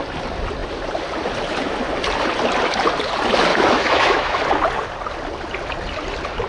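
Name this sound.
tide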